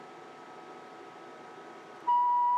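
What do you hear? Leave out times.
Steady cooling-fan noise with a faint whine.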